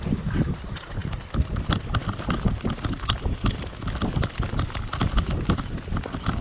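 Wind buffeting the microphone on an inflatable boat in choppy sea, a low rumble broken by irregular slaps and splashes of waves against the hull.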